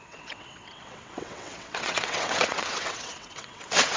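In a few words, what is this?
leaf rustling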